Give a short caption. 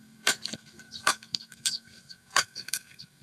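Bolo knife chopping into the trunk of a small standing tree.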